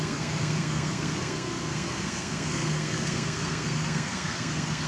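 Steady low drone of a running motor, with an even hiss of background noise.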